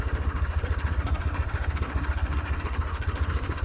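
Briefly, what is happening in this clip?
Motorcycle engine, the Kawasaki W800's air-cooled parallel twin, running at idle with an even, steady throb.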